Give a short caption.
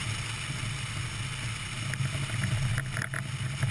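Engine and propeller of a 1954 Piper L-21B Super Cub running with a steady drone, heard from a camera mounted outside under the fuselage, with wind rushing over the microphone.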